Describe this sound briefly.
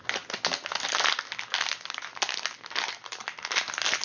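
Clear plastic bag crinkling and crackling in the hands as a vinyl keychain is unwrapped from it, with many quick irregular crackles throughout.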